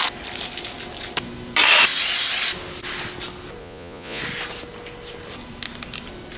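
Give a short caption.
Aerosol nonstick cooking spray hissing in short bursts onto a wire cooling rack.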